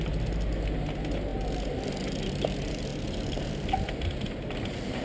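Trials bicycle held balanced on a concrete ledge, giving a few faint clicks about two and a half and four seconds in, over a steady low background rumble.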